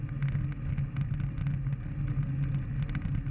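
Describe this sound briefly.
Steady wind rush on the microphone of a camera mounted on a moving road bike, with tyre and road rumble underneath, unchanging throughout.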